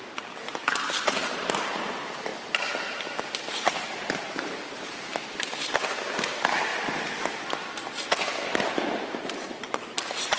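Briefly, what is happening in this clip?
Ice hockey pucks being shot with a stick: frequent, irregular sharp clacks of stick on puck and of pucks hitting the goalie's pads, the boards and the ice, over a steady noisy rink background.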